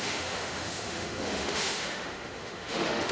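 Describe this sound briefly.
Steel-cutting machine running: a steady noisy hiss and rumble.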